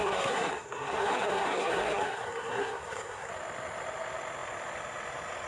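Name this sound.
electric motor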